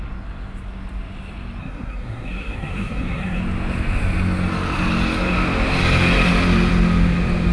宜蘭市南津里, Yilan County - In the bottom of the track
In the bottom of the track, Traffic Sound, Birds, Trains traveling through
Sony PCM D50+ Soundman OKM II
Yilan County, Taiwan